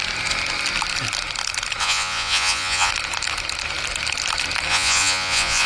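Motorcycle riding through heavy rain on a flooded road: a steady low engine hum under a hiss of water, with many quick, irregular ticks and crackles of water drops striking the camera.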